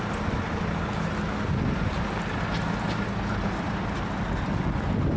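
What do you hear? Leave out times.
Street traffic: a car engine running nearby, with a steady low hum under the noise of the road.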